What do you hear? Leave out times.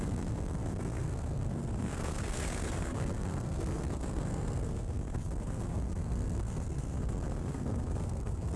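Steady rush of wind buffeting the microphone of a camera on a motorcycle travelling at motorway speed, with the engine and tyre drone underneath.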